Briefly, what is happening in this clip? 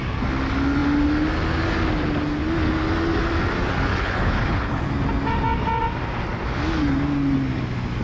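Suzuki sport motorcycle engine revving up and easing off again and again as it accelerates through the gears, heard from the rider's seat under a steady haze of road and wind noise.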